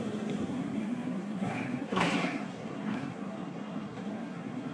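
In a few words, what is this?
bus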